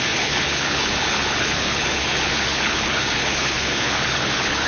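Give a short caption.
Cabin noise of a Beechcraft BE-76 Duchess on final approach.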